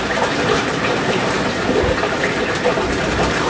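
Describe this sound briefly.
Steady rush of running water, with faint small ticks scattered over it.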